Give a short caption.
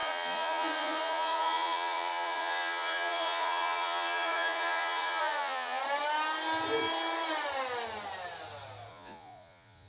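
Oscillating cast saw running with a steady high whine as it cuts through a cast.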